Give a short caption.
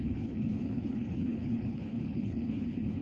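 Cabin noise of an Airbus airliner climbing after takeoff: the jet engines and airflow make a steady low rumble.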